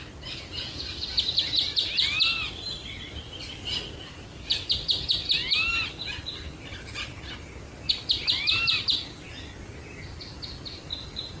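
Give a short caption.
Birds singing.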